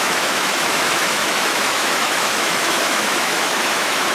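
Fast-flowing stream water splashing down a small step between rocks: a steady, even rushing.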